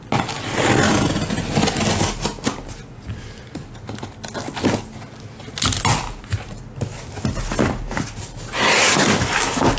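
A utility knife slitting the packing tape on a corrugated cardboard case, with tape tearing and cardboard scraping. A sharp click comes about six seconds in, and a louder rip of tape near the end as the flaps are pulled open.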